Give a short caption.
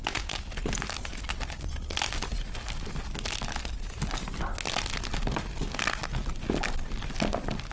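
Dip-dyed MagKing gym chalk blocks crushed and crumbled by hand.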